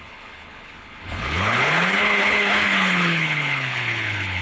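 Car engine idling, then revved once about a second in. The pitch climbs quickly, holds briefly near the top, then slowly falls back toward idle.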